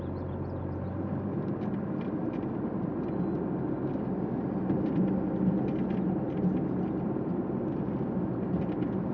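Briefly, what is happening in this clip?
Caterpillar D9 bulldozer's diesel engine running steadily while the dozer travels, heard from the operator's seat, with faint scattered clicks and rattles.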